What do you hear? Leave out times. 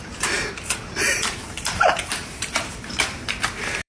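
A dog's claws clicking on a hardwood floor.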